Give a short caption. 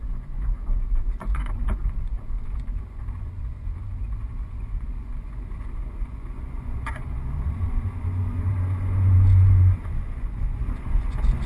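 Suzuki four-wheel drive's engine running under load as it drives along a soft sand track, with road and body noise.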